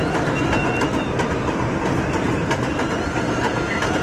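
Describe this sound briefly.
New York subway train running along elevated steel track, wheels clattering over the rail joints with a rapid irregular clicking over a steady rumble.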